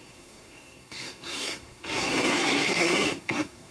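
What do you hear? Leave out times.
Cordless drill/driver driving screws down into a plywood deck.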